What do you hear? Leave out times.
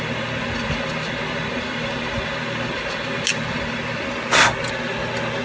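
A screwdriver tip working at the rust and gunk on a plastic-bodied ABS wheel speed sensor: a few small knocks.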